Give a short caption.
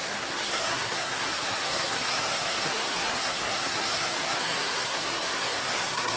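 Waterfall cascading down a series of rock steps: a steady, unchanging rush of falling water.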